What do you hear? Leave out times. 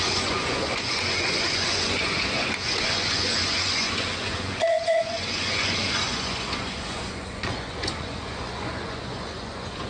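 Electric narrow-gauge double-deck tramcar of the Seaton Tramway running steadily along the track, with sharp clicks as the wheels pass over rail joints and points. Heard from the open top deck, with wind on the microphone.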